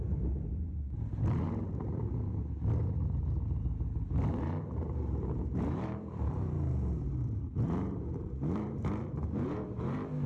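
Porsche Panamera Turbo's 4.8-litre twin-turbo V8 revved again and again while standing, through an exhaust whose muffler internals have been reworked to make it louder. Each rev rises and falls in pitch, and several come with sharp cracks.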